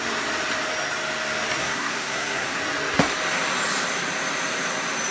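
Dyson upright vacuum cleaner running steadily with a high motor whine as it is pushed over a hard laminate floor sucking up crumbs. There is one sharp knock a little past halfway.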